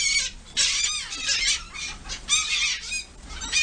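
A flock of gulls calling close by: many high-pitched, overlapping squawks repeating one after another while the birds hover for food.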